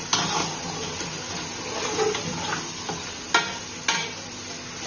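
Goat trotters frying in oil and spice masala in a pressure cooker pot, with a steady sizzle. A long metal spoon stirs them, clinking sharply against the pot several times.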